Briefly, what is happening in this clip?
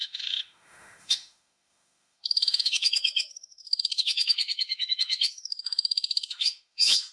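A small songbird singing loud, high, rapid trilled phrases that dip and rise, over and over, broken up by quick sharp single chip notes and a few short pauses.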